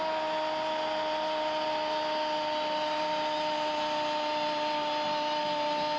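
A football commentator's long, held goal cry of "gooool", one unbroken steady note sustained for several seconds over a haze of stadium crowd noise, celebrating a goal just scored.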